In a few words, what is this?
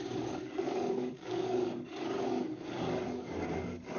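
wood lathe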